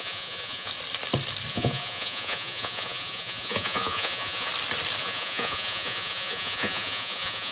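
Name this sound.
frying onions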